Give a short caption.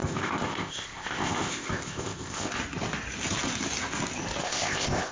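Cardboard box packaging being handled and opened: a few separate knocks.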